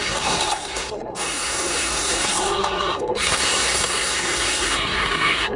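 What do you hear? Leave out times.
Motor and gearbox of a radio-controlled dump truck running with a grinding, rasping whir that cuts out briefly several times.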